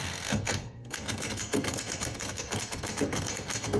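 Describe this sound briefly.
1950 Royal Quiet Deluxe portable manual typewriter being typed on at a brisk pace.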